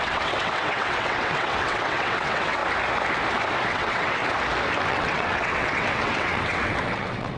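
Audience applauding, steady and loud, dying away near the end.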